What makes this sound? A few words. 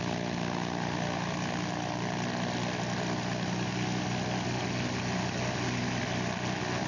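aircraft engine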